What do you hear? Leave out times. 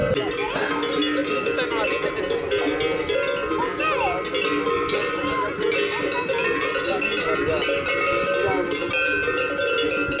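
Many livestock bells clanking and ringing together without a break, worn by a herd of horses milling about.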